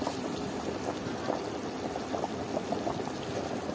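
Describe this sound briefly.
Lamb broth bubbling at a hard boil in an aluminium pot: a steady wash of small irregular pops and gurgles.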